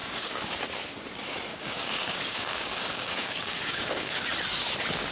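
Nylon shell fabric of a down sleeping bag and down mitts rustling and crinkling as they are handled and pulled about, with scattered small crackles.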